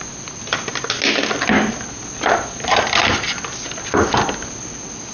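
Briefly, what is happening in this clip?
Irregular plastic clicks and knocks as a blender's switch circuit board and wiring are worked loose and pulled out of its plastic base housing.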